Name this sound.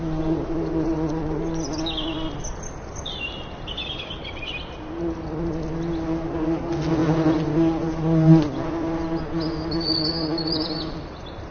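bee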